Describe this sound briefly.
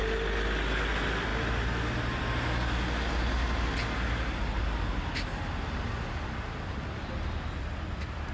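Road traffic: a car passing on the nearby road.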